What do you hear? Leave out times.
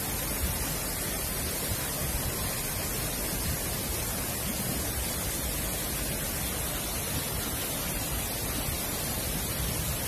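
Chitrakot waterfall in monsoon flood.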